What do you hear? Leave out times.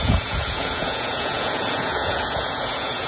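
Hair dryer running steadily: a continuous blowing hiss with a faint high whine, and a few soft knocks from handling.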